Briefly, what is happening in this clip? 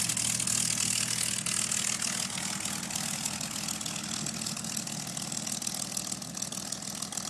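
Curtiss P-40E Warhawk's Allison V-1710 liquid-cooled V-12 engine running steadily at low taxi power as the fighter rolls past.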